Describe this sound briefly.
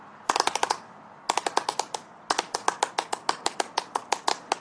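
Seven people clapping their hands, each at a slightly different steady tempo, so the claps drift in and out of step with one another.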